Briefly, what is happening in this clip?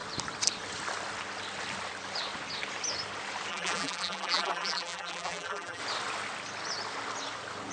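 Water lapping and washing in gentle, uneven swells, with many short high-pitched chirps scattered throughout.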